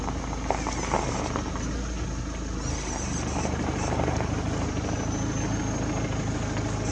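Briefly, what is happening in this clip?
Vehicle engine idling steadily, heard from inside the vehicle as a low, even hum, with a few faint clicks.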